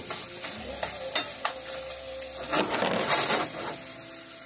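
Ground beef sizzling in a nonstick frying pan, with a silicone spatula scraping and clicking against the pan as the grease is scooped out of the meat. There is a longer, busier run of scraping about halfway through.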